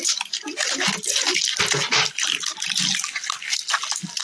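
Clear plastic film crinkling and crackling as it is handled and crumpled by hand, a steady run of small irregular crackles.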